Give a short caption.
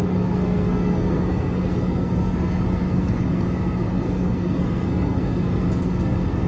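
Airbus A320-214's CFM56-5B jet engines and airflow heard inside the passenger cabin: a loud, steady drone with a constant low hum.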